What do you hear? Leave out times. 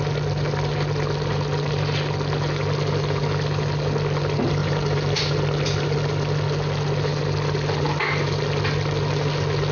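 Fish in tomato sauce with carrots bubbling and sizzling in a cooking pot.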